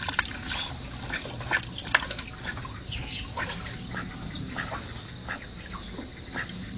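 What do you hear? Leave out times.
A duck eating mealworms from a small plastic cup held at the water's surface: irregular small clicks of its bill in the cup, with drips and light splashes of water.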